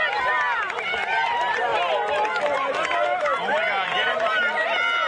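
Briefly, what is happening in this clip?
Crowd of spectators shouting and cheering on runners in a cross country race, many voices overlapping without pause.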